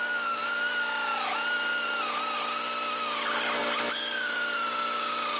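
Electric drill boring a hole through a wooden trailer frame with a wood bit: a steady motor whine whose pitch sags several times as the bit bites into the wood under load.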